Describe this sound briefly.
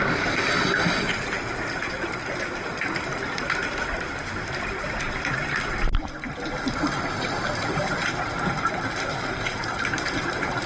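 Underwater sound picked up through a camera housing during a scuba dive: a steady watery hiss.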